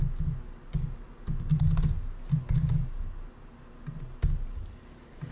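Typing on a laptop keyboard: quick runs of keystrokes, with a lull a little past the middle.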